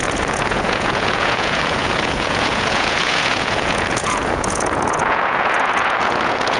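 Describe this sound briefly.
2004 Porsche Boxster S driven hard through an autocross course: its flat-six engine and tyres under a loud, steady rush of wind on the microphone.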